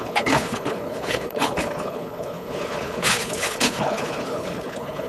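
Cardboard product box and packaging being handled and set down: short rustles and light taps, a cluster in the first two seconds and another a little after three seconds in, over a steady faint hum.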